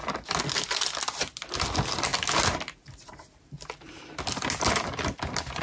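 Clear plastic zip-top bag crinkling and clicking as it is handled and its seal is pressed shut, with a brief pause about three seconds in.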